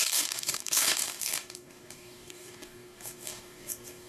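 Foil wrapper of a trading-card pack being torn open and crinkled by hand, loud and crackly for about the first second and a half, then dropping away to faint handling of the cards.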